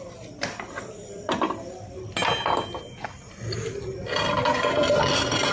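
Clay roof tiles clinking and knocking as they are lifted and shifted by hand: a few separate sharp clinks, some ringing briefly, then a denser run of rattling and scraping tiles from about two-thirds of the way through.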